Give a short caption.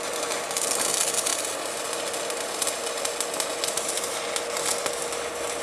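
WAGO push-in connector joining copper to aluminium wire under a high test current, over a steady electrical hum.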